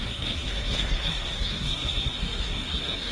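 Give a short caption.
Jet ski engine running at speed, with water and wind rushing past.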